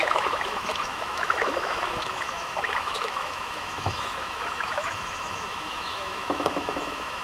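Water sounds of a kayak on the move: paddle blades dipping with small splashes and trickling drips along the hull, coming irregularly over a steady hiss.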